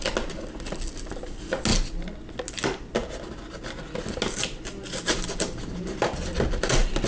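Packaging of a boxed action figure being handled and opened by hand: irregular sharp clicks and rustles of plastic and cardboard.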